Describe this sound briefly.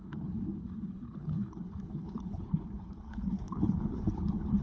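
Low rumble and sloshing of moving water, as picked up by a camera underwater while snorkeling, with scattered small clicks.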